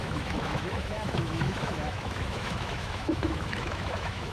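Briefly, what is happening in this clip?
Dragon boat paddles stroking through calm water at an easy pace, under a steady rush of wind on the microphone, with a few sharp knocks and faint voices from the crew.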